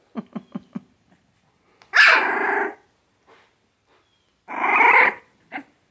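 Three-week-old puppies barking at play: two loud, short puppy barks about two and four and a half seconds in, with a few faint grunts about half a second in and two tiny yips near the end.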